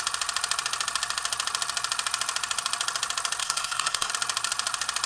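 A steady, fast, even pulse, about a dozen beats a second and mostly high in pitch, with an engine-like running quality: a sound bed laid under a title card between interview answers.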